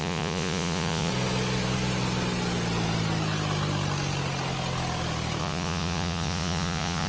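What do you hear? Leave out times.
Tractor diesel engines, John Deere and Kubota, labouring under full load in a tractor-pulling contest, front wheels reared off the ground. A steady low engine note runs throughout.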